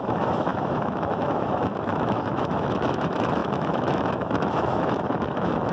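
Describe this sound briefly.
Frota K metro train running through a tunnel, a steady rumble and rush of wheels on rail and air against the car.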